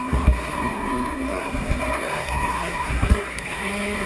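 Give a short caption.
Dirt bike engine revving, its pitch rising and falling, heard close from the bike itself.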